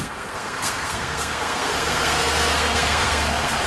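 Low, steady rumble of a motor vehicle, growing gradually louder, with a few faint clicks in the first second and a half.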